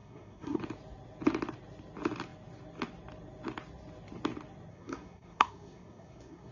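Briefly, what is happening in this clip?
Biting and chewing a dry chunk of edible chalk.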